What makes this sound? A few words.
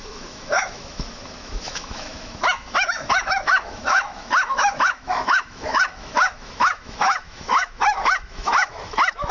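dog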